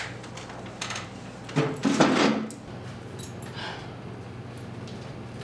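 A person moving about and handling things: a sharp click, a few knocks about a second in, then a brief, louder rustling clatter about two seconds in, followed by faint ticks, over a steady low hum.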